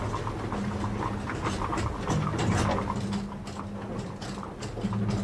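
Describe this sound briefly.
Water-powered corn mill's gearing running.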